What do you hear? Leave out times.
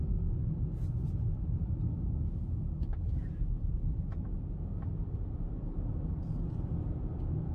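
Inside the cabin of a 2021 BMW X3 30i driven on an open road: its turbocharged four-cylinder engine note rises and falls a couple of times over a steady rumble of road and tyre noise.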